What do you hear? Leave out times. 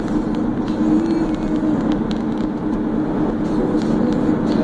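Steady road and engine noise inside a moving car's cabin.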